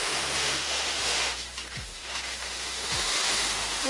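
Skis hissing and scraping over groomed snow through turns, with a steady low rumble underneath.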